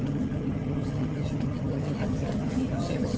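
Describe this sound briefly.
Volvo B9TL double-decker bus's 9.4-litre six-cylinder diesel engine and driveline droning, heard inside the upper deck.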